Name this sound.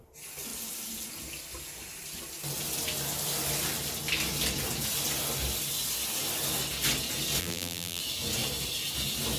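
shower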